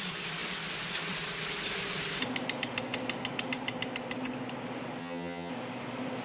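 Even hiss at first; about two and a half seconds in, a fast, regular run of sharp small clicks, about nine a second for some two seconds, then thinning out, like a ratchet. This is small crack rocks rattling out of a plastic tube onto a glass slide.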